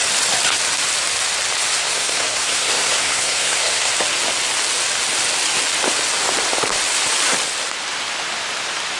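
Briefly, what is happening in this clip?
Sausages, bacon and black pudding sizzling on a cast iron griddle over a wood fire, with a few sharp pops.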